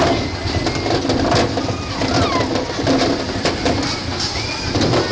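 Tilt-a-Whirl ride running at speed, heard from inside a spinning car: a dense, steady rumble and rattle of the ride, with short high-pitched cries that rise and fall over it.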